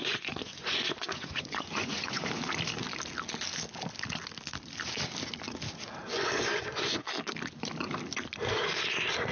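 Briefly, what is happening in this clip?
Close-miked eating: braised pork neck-bone meat from gamjatang being bitten off the bone and chewed with a dense run of sharp wet clicks and smacks.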